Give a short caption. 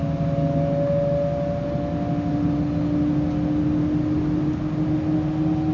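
Cabin noise of a Class 390 Pendolino electric train under way: a steady rumble of wheels on rail with a traction-motor whine that slowly rises in pitch as the train gathers speed.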